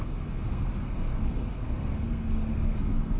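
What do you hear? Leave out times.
Steady road noise heard inside a moving car's cabin: a low rumble of tyres and engine.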